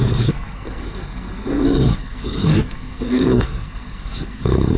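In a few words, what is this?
dog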